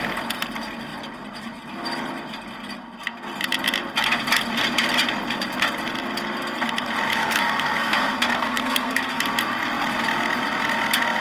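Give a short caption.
Off-road rally car heard from inside the cockpit at speed on a dirt track: engine pulling through the gears with its pitch rising and falling, over a constant clatter and rattle from the cabin and stones striking the car.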